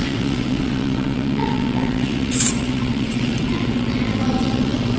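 Steady machine hum holding one constant low tone, with a short high hiss about two and a half seconds in.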